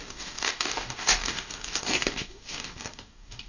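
Foil wrapper of a 2022-23 O-Pee-Chee Platinum hockey card pack crinkling and tearing in the hands as the pack is opened: a run of irregular crackles that thins out near the end.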